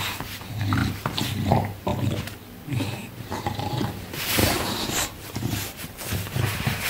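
English bulldog grunting and growling in short repeated bursts while playing.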